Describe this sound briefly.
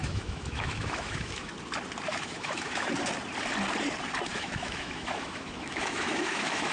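Shallow, muddy water splashing and sloshing as a person wades and grabs about in it with both hands.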